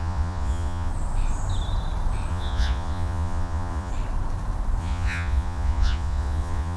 Plymouth, UK - By estuary, Kinterbury Creek